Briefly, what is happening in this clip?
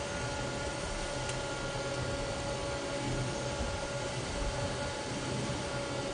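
Steady cockpit noise of a KC-135R Stratotanker on the ground: its four CFM56 (F108) turbofan engines running with a constant whine over an even rushing hiss of air.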